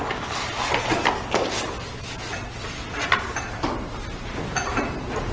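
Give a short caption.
Mugs and dishes clinking lightly on a tray as it is lifted and carried away.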